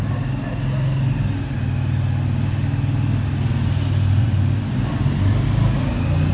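Steady low droning hum, with a quick series of about six short, high, falling chirps starting about half a second in.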